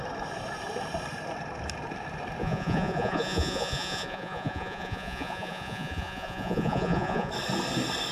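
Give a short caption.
Scuba diver breathing through a regulator underwater.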